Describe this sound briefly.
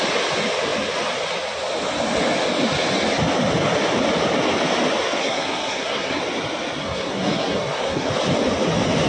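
Ocean surf breaking on a sandy beach: a steady rush of waves that slowly swells and fades.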